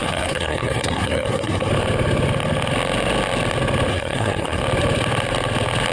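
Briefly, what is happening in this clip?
Supermoto motorcycle engine heard from a camera mounted on the bike, running continuously with the revs rising and falling as it rides along a trail.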